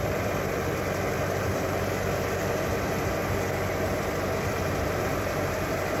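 Bobcat T630 compact track loader's diesel engine running steadily under load as it backs slowly with a heavy oak log on its pallet forks.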